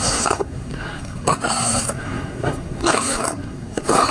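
Slurping through drinking straws stuck into large braised pork bones, sucking the fat out of them in about four half-second pulls.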